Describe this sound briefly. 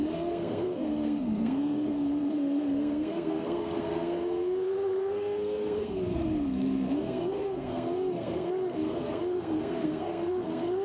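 Onboard sound of a dwarf race car's motorcycle engine at racing speed.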